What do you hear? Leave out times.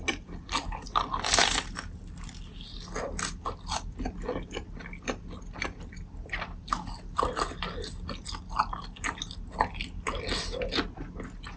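Close-miked biting, crunching and chewing of a crisp deep-fried dumpling (twigim mandu), with sharp crunchy bites scattered throughout.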